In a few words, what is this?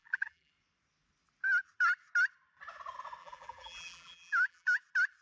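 turkey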